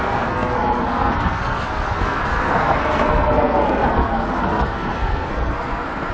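Wind buffeting the microphone outdoors, a steady rumbling noise that swells and eases, with no distinct event.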